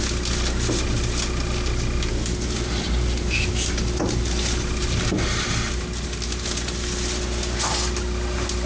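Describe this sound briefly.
Jute twine being wound by hand around the dry twig bristles of a cinnamon broom: faint rustling with scattered small clicks and crackles of twigs, over a low steady hum.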